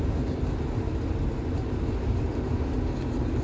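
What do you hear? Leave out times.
Steady road noise inside a car's cabin at highway speed: a low, even rumble of tyres and engine.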